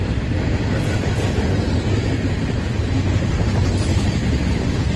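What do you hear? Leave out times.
Freight cars of a long Florida East Coast freight train rolling past on the rails.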